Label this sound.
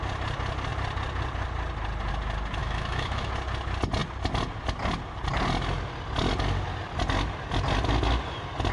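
truck engine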